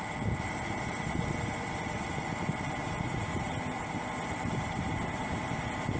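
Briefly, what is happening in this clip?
Diesel engine of a Western Star 4900SA truck running steadily while it drives the hydraulic Hiab knuckle-boom crane being raised, with a steady high whine over the engine and uneven low rumbling surges.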